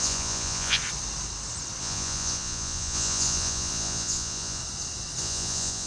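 Evening insect chorus: a steady high-pitched trilling with short chirps repeating about every half second, over a low rumble. A short sharp note stands out about half a second in.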